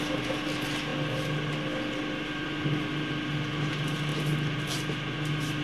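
Two-roll silicone mixing mill running, its drive motor and gear reducer giving a steady hum with a couple of held tones, with a few faint clicks.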